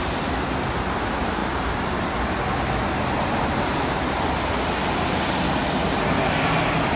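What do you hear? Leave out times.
Steady background road-traffic noise, an even rumble and hiss with no distinct events.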